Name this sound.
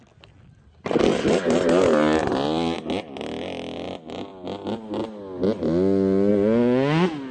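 dirt bike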